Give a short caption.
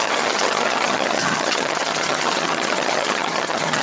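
Steady rain falling on wet pavement, with many sharp, close raindrop taps.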